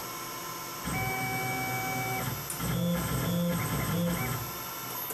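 Tormach PCNC 1100 CNC mill running a short G-code program, its stepper-driven axes whining as they move. A steady whine starts about a second in, followed by three short moves in quick succession, and it stops shortly before the end.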